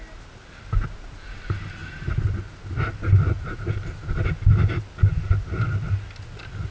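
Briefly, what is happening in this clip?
Handling noise on a body-worn camera: irregular low thumps, knocks and rustling as the wearer moves.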